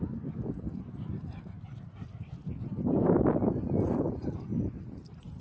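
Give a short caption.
Footsteps crunching on gravel and dirt as someone walks.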